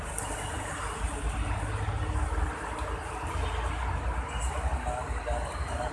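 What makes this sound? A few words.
cable handling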